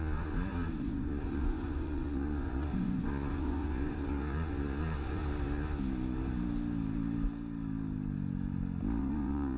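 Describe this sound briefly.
Motocross bike engine heard on board while riding, revving up and falling back again and again as the rider accelerates, changes gear and slows for turns, with a few sharp drops in pitch.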